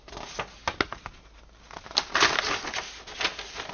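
Paper instruction sheet rustling and crinkling as it is unfolded and turned in the hands, in two bouts, the louder one about two seconds in.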